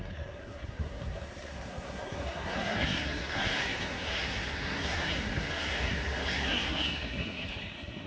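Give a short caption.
Electric-hauled container freight train passing.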